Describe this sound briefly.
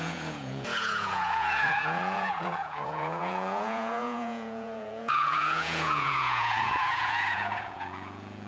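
Rally cars, among them a Ford Escort, an Opel Kadett and a Citroën Saxo, taken hard through a corner one after another. Engines rev high and drop again and again with gear changes and lifts, while tyres slide and scrabble on loose gravel.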